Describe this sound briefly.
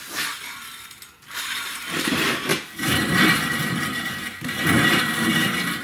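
Steel parts clinking and knocking as a bicycle sprocket cluster is handled on a steel plate.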